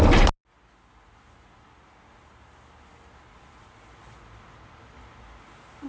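Jeep driving on a rough dirt trail, a loud low rumble of engine and tyres with wind noise, cut off abruptly about half a second in. Near silence follows, with only a faint hiss that swells slightly near the end.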